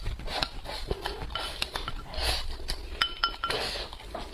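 Wooden chopsticks clicking and clinking against a porcelain rice bowl, with a quick run of ringing taps about three seconds in, amid close-miked chewing.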